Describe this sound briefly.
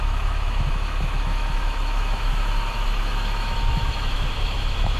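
Caterpillar 950H wheel loader's diesel engine idling steadily, a low rumble with a hum over it and a few light clicks here and there.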